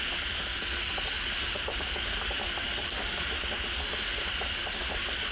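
A whole fish bubbling and sizzling in oil and sauce in a metal wok over a wood fire, with many small pops and crackles, over a steady high-pitched background drone.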